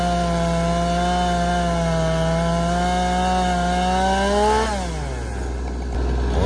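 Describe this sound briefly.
Chainsaw cutting wood. A low steady rumble comes first.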